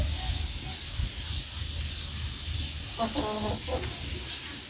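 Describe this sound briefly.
Chickens clucking faintly over a low steady rumble.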